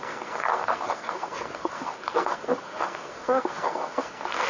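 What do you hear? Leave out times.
Six-day-old husky puppies nursing: faint, irregular wet suckling and smacking clicks, with small squeaks and grunts from the pups.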